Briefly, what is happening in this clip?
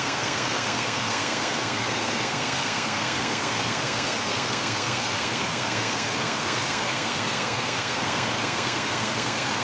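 Heavy monsoon-style rain pouring steadily onto brick paving, puddles and tiled roofs: a dense, even rush of rain that holds at the same strength throughout.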